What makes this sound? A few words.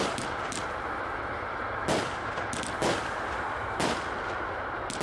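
fireworks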